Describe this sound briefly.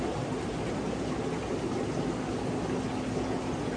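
Aquarium filter and pump running: a steady rush of moving water with a faint low hum that comes and goes.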